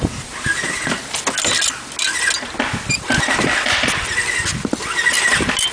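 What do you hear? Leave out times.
Irregular scraping, rubbing and knocking of hand tools working the ceramic ridge tiles, a trowel spreading and dressing the flexible sealant.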